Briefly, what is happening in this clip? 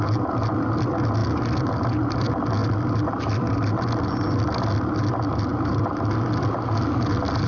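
Steady engine-like drone at an even pitch.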